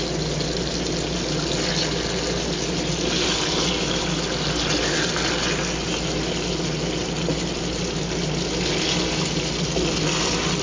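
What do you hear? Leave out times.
Chicken adobo simmering in an aluminium pan, a steady bubbling hiss of the sauce over a low hum.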